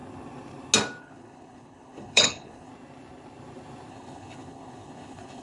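Two sharp clinks of a bowl knocking against the rim of a nonstick frying pan as chopped onion is tipped into the oil, about a second and a half apart, the first with a brief ring.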